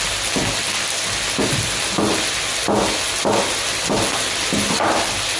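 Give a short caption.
Food frying in a pan with a steady sizzle.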